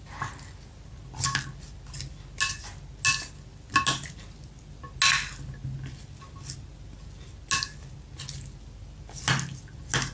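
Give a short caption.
Plastic spoon stirring and tossing diced chicken, pineapple and vegetables in a bowl.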